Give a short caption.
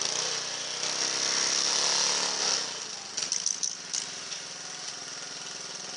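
Engine of a Leshy 2x2M two-wheel-drive snow motorcycle revving as it pulls away through deep snow.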